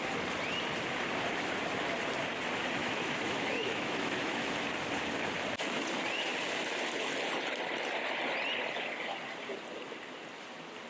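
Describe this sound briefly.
Steady, dense hiss of forest ambience.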